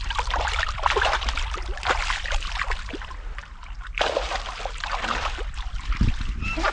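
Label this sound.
water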